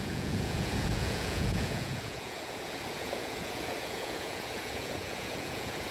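River water rushing and splashing around a Toyota Land Cruiser pickup's wheels as it wades across. A low rumble lies under it for the first two seconds, then only the steady rush of water remains.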